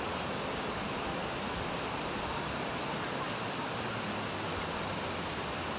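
Steady, even rushing of a river, with a few faint light clicks.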